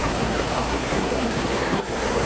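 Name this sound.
rain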